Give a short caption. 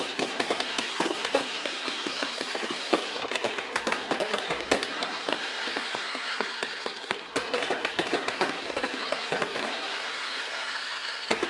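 Fireworks display: a dense, continuous crackle of many small reports with louder bangs among them.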